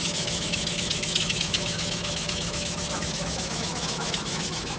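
Sandpaper wet sanding a plastic car headlight lens by hand, a steady scratchy rasp of quick, even back-and-forth strokes: the sanding is taking off the lens's yellowed, oxidised surface.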